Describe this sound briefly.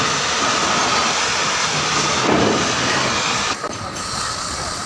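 Oxy-acetylene cutting torch cutting through steel plate.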